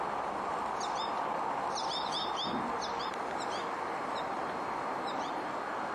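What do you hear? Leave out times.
Small songbirds chirping: short, quick chirps scattered throughout, some in rapid clusters of three or four, over steady background noise.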